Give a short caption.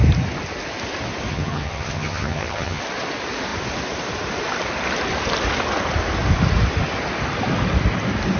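Small waves washing over a sandy beach in the shallows: a steady hiss of moving water with a few brief swishes and splashes, and a few low rumbles along the way.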